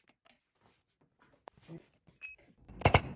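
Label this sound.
metal knocking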